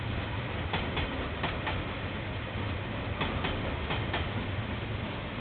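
Train wheels clicking over a rail joint as a slow train rolls past: sharp clicks in pairs, one for each axle of a bogie, the pairs coming two at a time with a longer gap between, over a steady low rumble.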